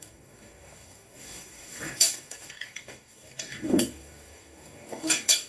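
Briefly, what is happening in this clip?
Plates, metal bowls and spoons clinking and clattering on a meal table.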